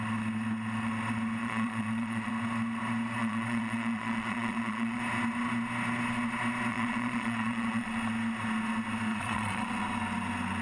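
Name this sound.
motorcycle engine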